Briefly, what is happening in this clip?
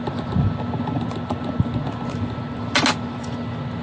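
A scratch-off coating being scratched off a paper savings-challenge card: a run of faint, scratchy clicks.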